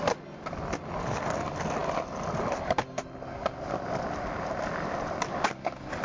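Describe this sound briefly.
Skateboard wheels rolling on concrete, with sharp tail pops and board slaps from flatground tricks: about ten clacks scattered through.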